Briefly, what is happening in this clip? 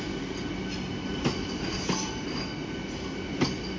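Vande Bharat Express electric multiple unit rolling past as it pulls out: a steady rumble of wheels on rail with faint steady whining tones and sharp clicks as the wheels cross rail joints.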